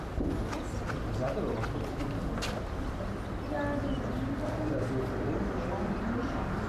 Walter-Friedrich-Straße, Berlin Buch - outside cafe ambience
in front of a bakery cafe
(Sony PCM D50)
Berlin, Germany